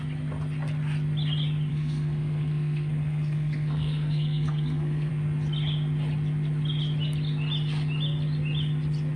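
A steady low hum with a few overtones, with small birds chirping in short scattered bursts, most of them in the second half.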